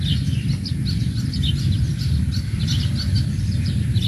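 Small birds chirping over and over, short high calls, over a steady low rumble.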